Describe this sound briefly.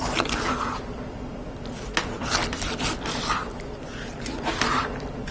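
Outdoor Edge butcher knife slicing through a raw elk heart: soft sawing and scraping strokes through the meat, with the blade ticking against the wooden cutting board a few times.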